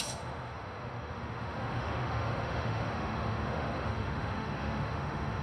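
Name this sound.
golf club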